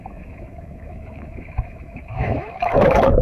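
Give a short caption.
Muffled underwater sound picked up by a submerged camera while swimming over the reef.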